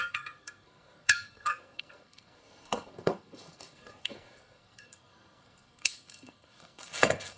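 Metal clinks and clicks of lock wire and pliers against the bolt heads of a two-piece brake rotor while it is being safety-wired. There is a quick run of clinks with brief ringing at the start, sharp clicks about one and one and a half seconds in, softer fiddling, and a louder rustle near the end.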